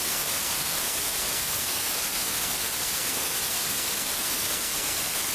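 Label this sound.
static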